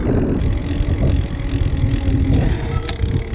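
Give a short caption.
Steady low rumble of a Specialized Rockhopper mountain bike rolling along a paved path: tyre noise on the pavement mixed with wind on the microphone.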